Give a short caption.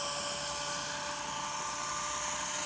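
Mini model turbojet engine running: a high turbine whine that slowly rises in pitch as it spools up, over a strong hiss.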